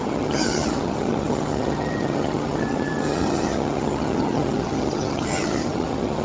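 Three short, harsh bird calls, about half a second in, near the middle and near the end, over a steady low background noise.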